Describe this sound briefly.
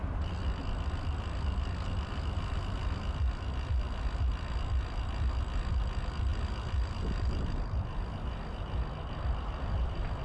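Wind buffeting the microphone during a bicycle ride, a gusty low rumble with irregular thumps.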